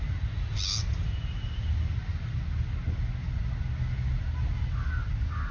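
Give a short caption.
Steady low outdoor rumble, with a few short bird calls over it.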